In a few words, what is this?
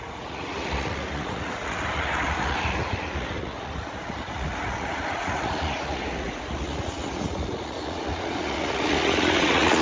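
tractor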